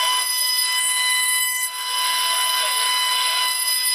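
CNC router spindle running at 20,000 RPM with a steady high whine, its 1/2-inch ball-nose bit cutting Douglas fir in the finishing pass on a rotary axis. The cutting noise dips briefly about two seconds in and again near the end.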